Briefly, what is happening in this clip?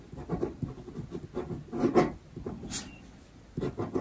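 Pen tip scratching across paper as Chinese characters are written stroke by stroke, in three bursts of quick short strokes with brief pauses between them.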